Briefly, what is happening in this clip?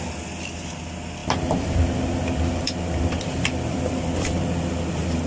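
Scattered light clicks and taps of metal parts as a mixer-grinder motor and its spring-loaded carbon brush are handled, over a steady low hum.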